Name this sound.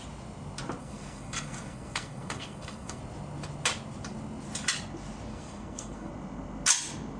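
gunshot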